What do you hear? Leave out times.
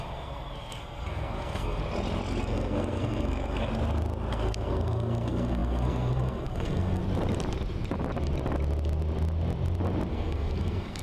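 DAF CF truck's diesel engine roaring as the tractor unit is driven away hard, its revs rising and falling repeatedly.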